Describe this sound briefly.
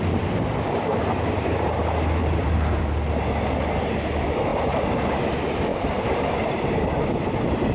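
A State Railway of Thailand diesel locomotive hauling a passenger train approaches and passes.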